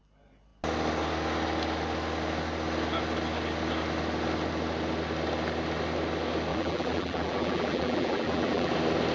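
Piper light aircraft's piston engine at takeoff power, heard from inside the cockpit during the takeoff roll. The steady engine drone cuts in suddenly about a second in and holds.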